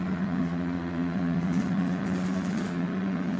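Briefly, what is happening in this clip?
Scania N113CRB bus's rear-mounted 11-litre six-cylinder diesel heard from inside the passenger cabin, running under way with road noise.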